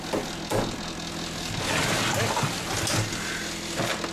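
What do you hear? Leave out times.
Plastic rear housing of a CRT monitor being fitted back over the tube.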